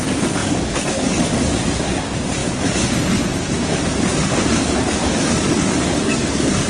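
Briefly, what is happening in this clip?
Freight train cars rolling past close by: a loud, steady rumble of steel wheels on the rails with repeated clacking as the wheels cross rail joints.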